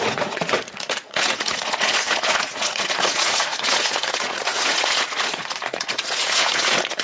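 Foil blind-bag wrapper of a Ring Pop Puppies candy ring crinkling steadily as hands open and crumple it, easing off briefly near the end.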